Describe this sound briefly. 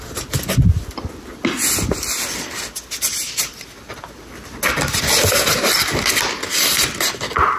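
A square sheet of origami paper being folded and creased by hand: irregular crinkling and rustling.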